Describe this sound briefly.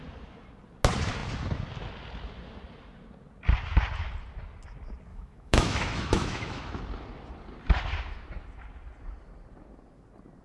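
Aerial firework shells, mainly 75 mm, bursting one after another.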